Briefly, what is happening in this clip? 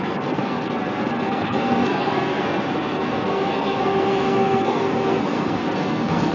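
Steady road and engine noise of a car at highway speed, heard from inside the cabin.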